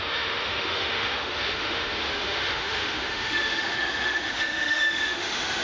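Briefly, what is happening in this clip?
Four-engine Boeing 747-400 jet airliner on landing approach.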